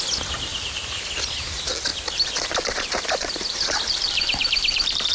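Small birds singing, with trills and a fast run of repeated chirps near the end. A few sharp clicks and ticks in the middle come from a leather knife sheath being hand-stitched with needle and thread.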